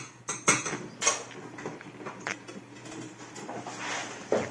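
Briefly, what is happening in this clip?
Irregular light metallic clicks and taps, about a dozen.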